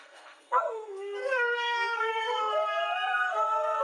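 A Siberian husky gives a long, wavering 'talking' howl that starts about a second in, its pitch rising and falling: a protest at another dog coming for its toy.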